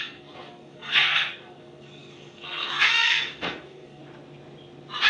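Parrot chicks calling: four loud, harsh, buzzy calls, each about half a second long and spaced a second or two apart, over a faint steady hum.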